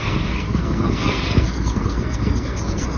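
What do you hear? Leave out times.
Domestic cat purring faintly as it is petted, a low steady rumble.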